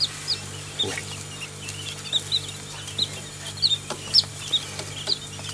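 Newly hatched chicks, mostly Japanese quail, peeping in short, high chirps, about two a second, scattered and uneven, with a faint steady low hum underneath.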